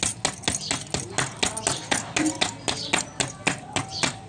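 Hands slapping a ball of roti dough back and forth between the palms to flatten it, about four quick pats a second, with the bangles on the wrists clinking at each pat.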